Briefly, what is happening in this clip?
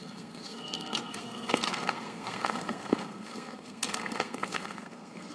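Fingers crushing dry reformed powder chunks over loose powder. There are scattered crunches and crackles as the pieces break and crumble.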